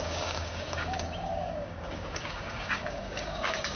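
Soft, low bird calls, a few rising-and-falling notes, with some sharp clicks near the end over a steady low hum.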